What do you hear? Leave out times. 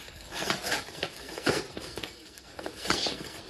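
Tissue paper and a metallic foil gift bag crinkling as the tissue is pulled out of the bag, in a few separate rustles.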